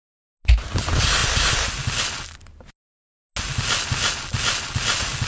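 Shredded paper banknotes poured into a ceramic bowl, rustling and crackling. Two spells, the first starting suddenly with a low thump; each fades out.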